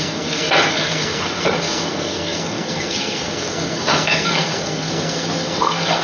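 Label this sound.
dishes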